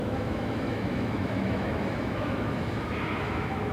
Villa Arson, Avenue Stephen Liegeard, Nice, France - Hallway ambience, voices and footsteps
A group of children in a room nearby, someone whistling, people talking and walking, dropping things somewhere down the corridor.
The walls, floors and ceilings are all made of concrete so reflects sound very well.